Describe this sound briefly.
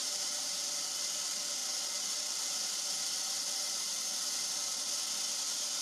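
Steady electric-motor hum and hiss of workshop machinery running without a break, with no distinct knocks or changes.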